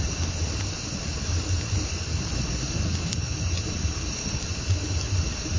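Wood campfire burning, with a few faint crackles and snaps over a steady low rumble and a high, steady insect chorus.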